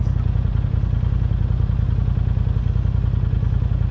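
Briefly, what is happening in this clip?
Off-road vehicle running while riding over sand, a steady low rumble throughout.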